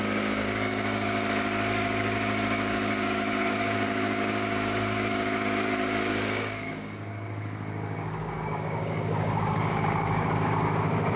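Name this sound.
boat engine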